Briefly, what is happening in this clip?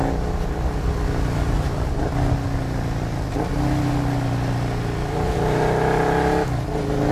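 Husqvarna Nuda 900's parallel-twin engine heard from on board while riding, revving up in pitch and easing off again and again as the rider accelerates and backs off, over a steady rush of wind and road noise.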